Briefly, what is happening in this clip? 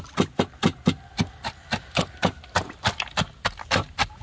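Walnuts being chopped with a broad cleaver on a wooden cutting board.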